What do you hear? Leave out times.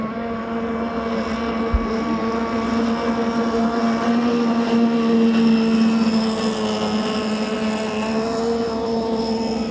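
CMB 26cc two-stroke engine of a Pacer 70 RC racing boat running flat out, a steady high-pitched buzz whose pitch holds nearly constant throughout.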